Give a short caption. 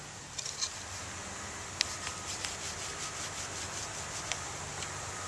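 A hand rubbing and massaging a terrier's back, a soft rubbing against fur, over a steady low rumble like an engine running.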